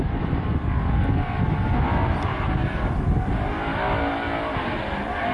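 Engine of a distant Chevy-powered open-wheel hill-climb race car, its note rising and falling as it climbs through the gears from about two and a half seconds in. Wind buffets the microphone throughout.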